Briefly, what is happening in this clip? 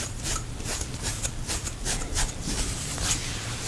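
Close-up scratching of dandruff-flaked scalp skin: many quick, irregular dry scratching strokes as flakes from seborrheic dermatitis are scraped and lifted.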